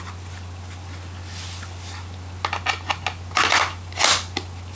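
Clicks and knocks of hard plastic parts being handled: a fold-out toolkit and a BT TM-15 paintball marker. There is quiet at first, then a run of small clicks, then a few louder knocks, the loudest about four seconds in.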